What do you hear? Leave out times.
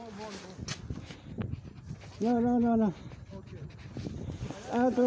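Jacket fabric rubbing and scraping against the microphone.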